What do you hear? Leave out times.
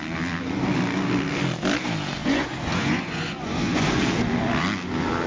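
Several four-stroke motocross bikes racing together, their engines revving up and down over and over as the riders take the jumps.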